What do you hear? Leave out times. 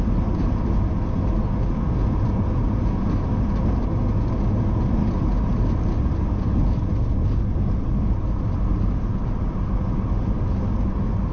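Car driving at steady speed, heard from inside the cabin: an even low rumble of engine and tyre noise with a faint steady hum.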